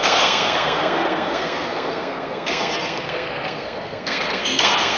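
Pelota ball smacking against the players' implements and the walls and glass of a trinquete court during a rally, several sharp strikes one to one and a half seconds apart, each ringing in the hall's echo over a steady background hubbub.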